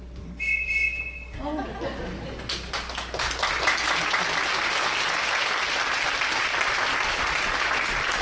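A whistle blown once, a steady shrill note lasting about a second, followed by applause that breaks out and keeps going, a dense patter of hand claps.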